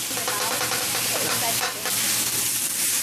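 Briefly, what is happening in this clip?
Chicken breasts and steak sizzling on a hot teppanyaki griddle.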